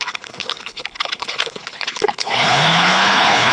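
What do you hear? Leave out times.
A plastic bottle neck crackles and clicks as it is bent by hand.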